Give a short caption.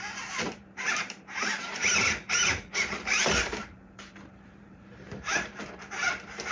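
Whine of a small 1/16-scale RC Toyota Land Cruiser 80's electric motor and gearbox as it crawls over obstacles.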